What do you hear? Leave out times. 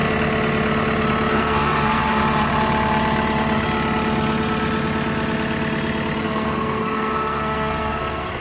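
CAT M315F wheeled excavator's diesel engine idling steadily.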